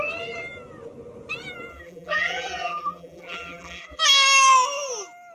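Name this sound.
cat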